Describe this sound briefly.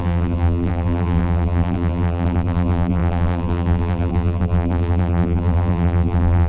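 Wind buffeting the microphone: a steady, uneven low rumble, with a few faint ticks over it.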